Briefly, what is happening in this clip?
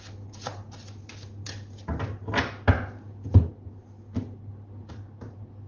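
Ethereal Visions tarot deck being shuffled by hand: a quick, continuous run of small card clicks over a steady low hum.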